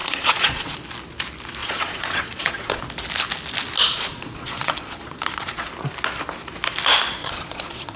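Nylon tactical gear being handled: a pouch placard rustling and scraping as it is fitted to a plate carrier, with two sharp clicks about three and a half and six and a half seconds in.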